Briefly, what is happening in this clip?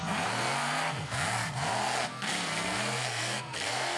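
Monster truck engine revving hard over and over, its pitch climbing and falling with each stab of the throttle.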